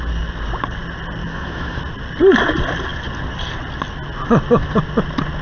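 Water lapping and gurgling against a kayak hull, with a few sharp light clicks. A man laughs about two and a half seconds in, and there are more short laughs near the end.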